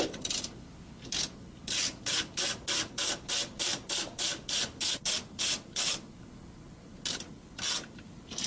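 A click near the start, then a screwdriver worked inside a Mercedes W210 steering column: a run of about fourteen short rasping clicks, about three a second, and two more near the end.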